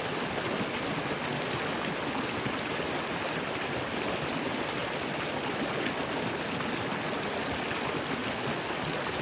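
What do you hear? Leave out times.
A shallow, fast stream rushing over and around boulders: a steady, even rush of water with no change.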